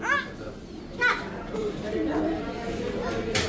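A toddler's two short, high-pitched squeals, one just after the start and one about a second later, over a low murmur of distant voices. A sharp knock comes near the end.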